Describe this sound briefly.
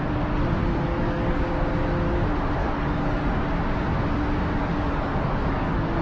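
Ferrari GTC4Lusso's V12 engine through its Capristo exhaust, running at a steady cruise with only small shifts in pitch and no hard revving. Heavy wind and tyre-road noise on a car-mounted microphone runs under it.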